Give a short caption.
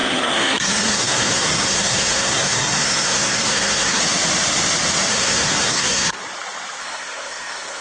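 Water of a shallow, rocky forest stream flowing over stones, a steady rush.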